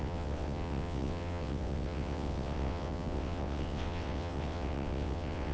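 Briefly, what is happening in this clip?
Polson 70 steam locomotive running along the track, heard from inside its cab: a steady, loud rumble and clatter of wheels and running gear on the rails.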